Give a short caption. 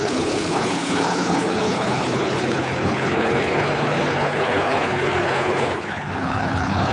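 Drag-racing cars' engines at wide-open throttle, launching off the line and running hard down the strip.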